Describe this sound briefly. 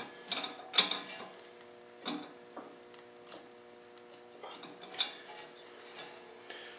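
A ratchet wrench with a 7/16 socket tightening the bolts of a fan hub's taper bushing a little at a time: irregular metallic clicks and clinks, some in quick clusters of ratchet clicks, over a faint steady hum.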